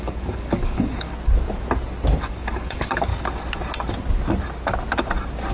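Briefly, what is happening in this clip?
Repeated clinking and clattering of small hard objects being handled.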